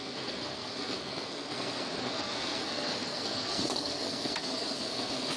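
Automatic car wash water spray drumming steadily on the car, heard from inside the cabin as foam is rinsed off the rear window. Two sharp ticks stand out about three and a half and four and a half seconds in.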